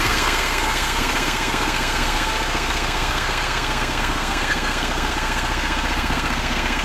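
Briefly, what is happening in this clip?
Gasoline engine of a Woodland Mills portable bandsaw mill running at high speed.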